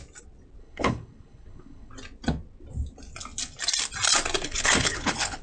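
Trading cards and crinkly plastic being handled by hand: a few light clicks and taps, then a couple of seconds of dense crinkling and rustling about three and a half seconds in.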